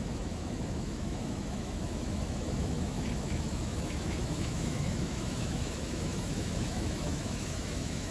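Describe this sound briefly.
LMS Royal Scot class 4-6-0 steam locomotive No. 46115 Scots Guardsman running slowly in with its train of coaches, its wheels and running gear growing steadily louder as it approaches.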